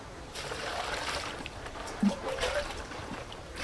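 Water poured from a metal bowl into a large aluminium basin of green onions, splashing and trickling, with one sharp knock about two seconds in.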